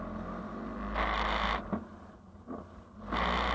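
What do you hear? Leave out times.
Car engine running slowly, heard through a bonnet-mounted camera.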